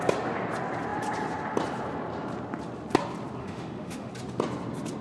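Tennis rally: a ball struck back and forth by rackets, four sharp hits about a second and a half apart with fainter ticks in between.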